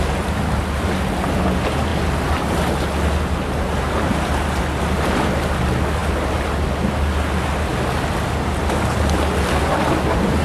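Gentle sea waves washing against a rocky shore, with a steady low rumble underneath. The wash swells a little about five and a half seconds in and again near the end.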